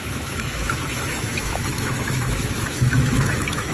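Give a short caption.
Water running along a rain gutter in a steady trickling stream, now flowing freely after a leaf clog was pulled out.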